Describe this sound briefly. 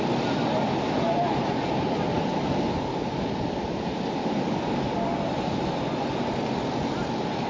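Steady wash of ocean surf mixed with wind noise on the microphone, with people's voices here and there.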